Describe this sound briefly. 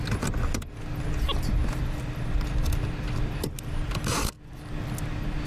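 Metallic clicks and clatter as the sheet-metal cover of a rooftop RV air conditioner's control box is handled and fitted back in place, over a steady low wind rumble on the microphone.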